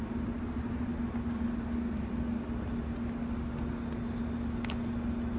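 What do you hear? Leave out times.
Diesel locomotive engine idling with a steady hum over a low rumble.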